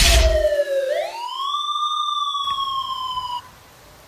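A loud crash at the start, then a siren wailing: its pitch slides down, rises again about a second in and slowly sinks. It cuts off suddenly shortly before the end.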